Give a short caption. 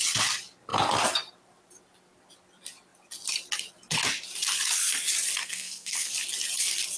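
Thin black plastic garbage bag pulled apart by hand, the cut strips tearing loose where they are still joined.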